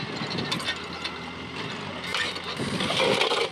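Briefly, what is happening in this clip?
Farm tractor's diesel engine running steadily as it pulls a disc plough through dry soil.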